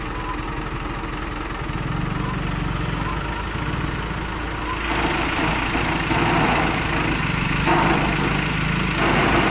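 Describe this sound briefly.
An engine idling steadily.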